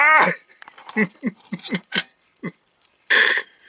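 A man's drawn-out exclamation trails off, followed by a string of about seven short, clipped vocal sounds that fall in pitch, like chuckles or grunts of amazement. A short breathy, hissing burst follows near the end.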